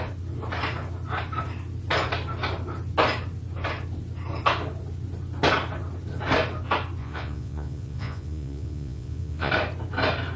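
Frying pans being moved about and set down on the coil burners of an electric stove: a scatter of light clanks and knocks in small clusters, some with a brief scrape after them.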